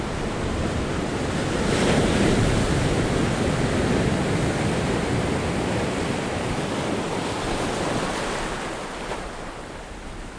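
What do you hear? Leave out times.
Surf breaking on a sandy beach.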